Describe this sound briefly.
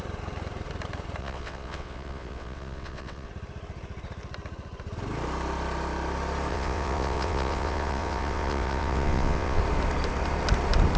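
Motor scooter engine running on the move, with wind rumbling on the microphone.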